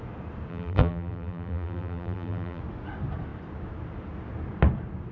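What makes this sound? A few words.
fireworks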